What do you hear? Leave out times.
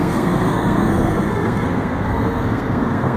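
Road traffic.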